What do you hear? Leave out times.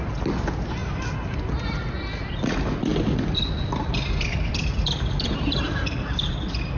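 Tennis balls struck by rackets and bouncing on a hard court during a rally.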